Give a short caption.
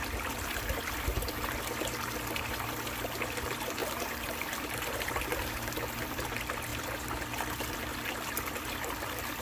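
Water running steadily down an Angus Mackirk Mini Long Tom sluice, an even trickling wash with a faint steady hum underneath.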